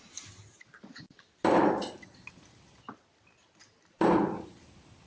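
Two steel-tip darts hitting a Unicorn bristle dartboard about two and a half seconds apart, each a sharp thud that dies away over about half a second.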